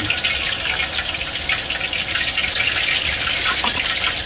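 Batter-coated pork pieces for tangsuyuk deep-frying in a wok of hot oil: a steady sizzle full of fine crackles.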